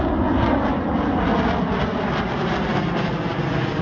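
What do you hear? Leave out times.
Northrop B-2 Spirit stealth bomber's four turbofan engines in a low flyby.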